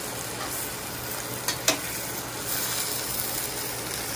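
Chopped vegetables sizzling in a pan as they are stirred, with two sharp knocks of the utensil a little under two seconds in.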